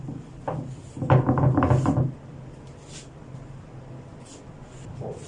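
Hands pressing and patting a stuffed paratha flat on a tawa, with a few soft knocks and rubbing sounds and a louder stretch of about a second roughly a second in, over a faint steady low hum.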